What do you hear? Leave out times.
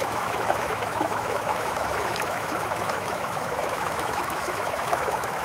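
Steady rush of flowing water, like a stream running.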